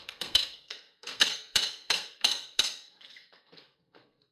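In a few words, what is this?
hammer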